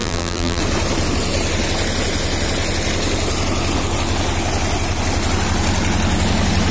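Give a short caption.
Water gushing from an irrigation pump outlet and churning along a concrete channel, over a steady low engine-like hum from the pump.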